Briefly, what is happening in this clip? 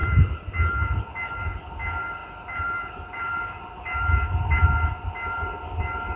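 Mugunghwa-ho passenger train approaching in the distance: a faint low rumble that swells and fades.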